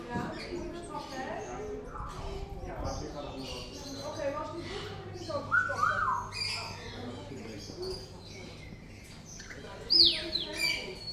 Bird shop 4-Animals, Rijswijk.
Birds -mainly parrots- singing, whistling and talking in a bird shop.
Rijswijk, The Netherlands, 16 April 2011